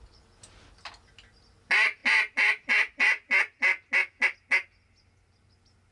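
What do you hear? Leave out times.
Duck call blown by a hunter, imitating a mallard hen: a quick run of about eleven loud quacks, a short pause, a slower run of about ten.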